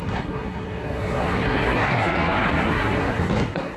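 Aerial fireworks shells bursting: a rushing rumble of reports that swells to a peak midway, then a few sharp bangs near the end.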